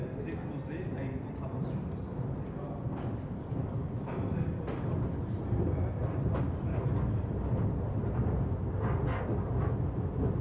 Allées Jean Jaurès, Toulouse, France - escalator noise
escalator noise, métal noise, footstep, voices
captation : Zoom H4n